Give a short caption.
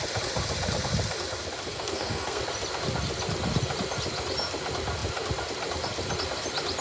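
4-inch scale Burrell 6nhp agricultural steam traction engine running, with low, uneven repeated beats under a steady hiss of steam.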